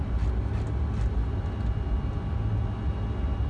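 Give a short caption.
Flight-deck noise of a Boeing 747-400 taxiing: a steady low rumble with a few faint steady tones and scattered light clicks.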